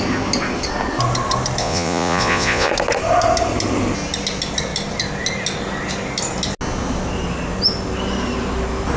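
Black redstart giving dry ticking calls, several short sharp ticks a second, with a few faint chirps mixed in. A brief rattle of rapid knocks about two and a half seconds in is the loudest sound.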